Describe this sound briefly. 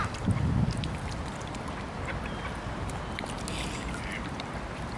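Waterfowl calling.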